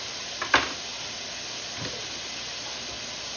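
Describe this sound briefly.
Chicken and garlic frying in a sauté pan on a gas burner, a steady sizzle with a few sharp pops standing out through it.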